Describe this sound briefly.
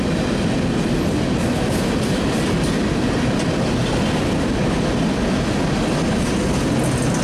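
Empty Union Pacific coal train's cars rolling past: a steady, continuous rumble and clatter of steel wheels on the rails.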